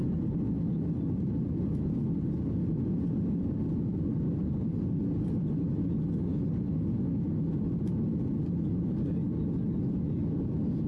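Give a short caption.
Steady, loud low-pitched engine and airflow noise inside the cabin of a Boeing 737-800 climbing out just after takeoff, its CFM56-7B turbofans at climb thrust.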